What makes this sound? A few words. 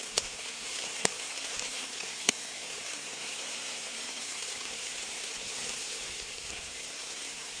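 rain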